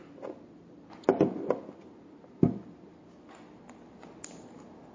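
Handling noises from a rebuildable vape atomizer and its box mod: a series of separate clicks and knocks, the loudest about one and a half and two and a half seconds in, with lighter ticks later.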